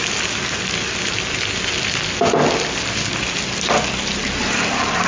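Beaten egg thinned with water, just poured into hot oil with chilies and fried peda fish, sizzling steadily in a frying pan as a spatula stirs it. A single sharp knock on the pan about two seconds in is the loudest sound.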